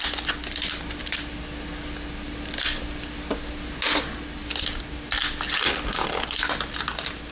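Hands opening a sealed trading card hobby box and its packs: irregular crinkling, tearing and tapping of cardboard and pack wrappers.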